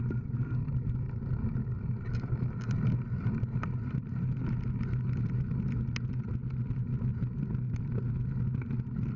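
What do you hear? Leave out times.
Steady rumble and rattle of a mountain bike riding a dirt trail, picked up by a camera mounted on the bike, with sharp clicks scattered throughout.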